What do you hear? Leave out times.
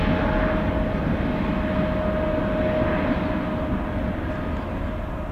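Boeing 777-200ER's twin GE90 turbofans at climb power just after takeoff.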